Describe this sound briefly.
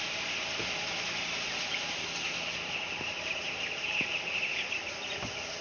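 A large flock of 12-day-old broiler chicks peeping all at once, a dense chatter of short high chirps over the steady rushing hiss of the tunnel-ventilated house's fans.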